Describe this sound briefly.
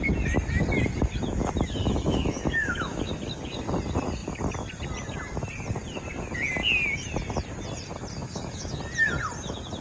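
Outdoor dawn ambience: birds calling here and there with short chirps and whistles over a steady low rumble.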